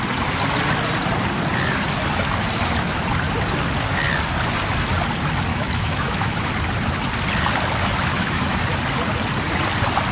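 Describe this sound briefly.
Small sea waves lapping and washing steadily against the shore.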